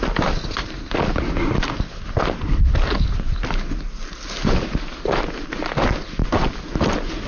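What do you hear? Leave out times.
A hiker's footsteps on a trail.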